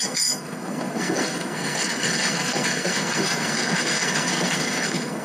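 A few sharp clicks, then a milling machine's spindle running steadily with a hiss as the side of the drill bit is brought to the edge of the part. The running dies away near the end.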